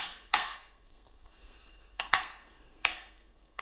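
Metal spoon pressing and scraping baked beans flat in a glass baking dish, with about five short scrapes and clinks of the spoon against the dish.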